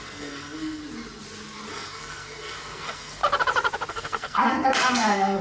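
Pots and utensils clattering in a quick run of strokes for about a second, a little past the middle, followed by a short voice falling in pitch.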